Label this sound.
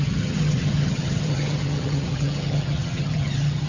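background noise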